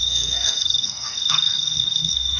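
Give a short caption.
Steady chorus of night insects, crickets among them: a continuous high-pitched trill with a faster pulsing call above it.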